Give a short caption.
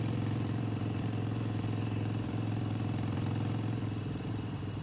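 Harley-Davidson Sportster 72's air-cooled 1200 cc V-twin running at a steady cruise, heard from the rider's seat.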